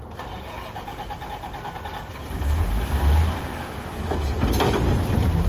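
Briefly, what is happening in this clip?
Garbage truck's engine running with a low rumble, broken by repeated clanks and bangs.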